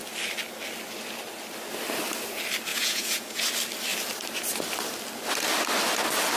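Baby ferret scrabbling and rustling on a shaggy carpet, with a louder rubbing scuff near the end as it wipes its face and mouth along the carpet pile.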